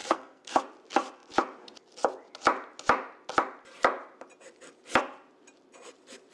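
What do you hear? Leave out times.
Chef's knife chopping broccoli, Korean zucchini and carrot on a wooden cutting board, each cut ending in a sharp knock of the blade on the wood.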